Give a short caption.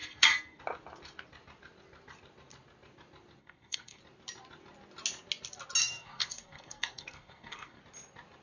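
Hammer blows on a steel punch held against a truck clutch disc on an anvil.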